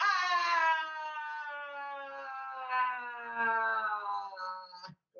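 A woman's long, loud "ah!" howl in yoga's lion's pose: a forceful voiced exhalation held for about five seconds, starting loudest and sliding slowly down in pitch, then a short vocal sound just after it ends.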